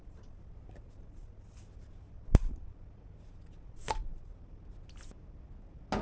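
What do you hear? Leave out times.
A handful of separate sharp knocks and clicks.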